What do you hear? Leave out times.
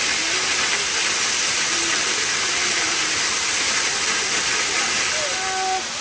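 Thin waterfall falling into a shallow rocky pool: a steady, even hiss of falling and splashing water.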